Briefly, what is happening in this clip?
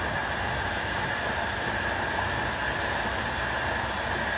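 Running noise of an intercity passenger train at speed, heard from its last coach.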